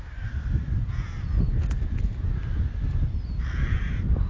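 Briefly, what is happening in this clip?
Wind buffeting the microphone with a heavy rumble, while crows caw again and again through it.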